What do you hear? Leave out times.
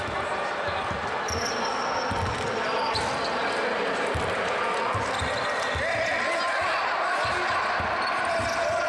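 Indoor basketball game: a ball bouncing on a hardwood court and players' voices.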